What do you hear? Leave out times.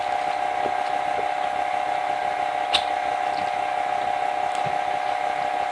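Steady mechanical hum with one strong even tone, unchanging throughout.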